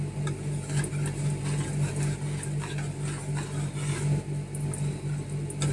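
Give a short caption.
Spoon stirring a cornstarch and coconut milk mixture in a bowl, giving light, irregular clicks and taps against the bowl as the starch is worked in until dissolved. A steady low hum runs underneath.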